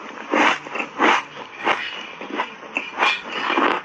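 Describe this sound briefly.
A block of ice coated in matcha powder being bitten and crunched, close to the microphone.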